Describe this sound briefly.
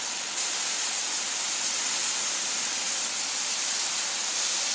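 Torrential rain and strong wind in a microburst thunderstorm, heard through an open screened window: a loud, steady hiss of downpour.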